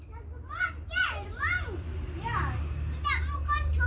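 A young child's high-pitched voice: a string of short calls and babbling sounds that rise and fall in pitch, over a low steady hum that grows louder about halfway through.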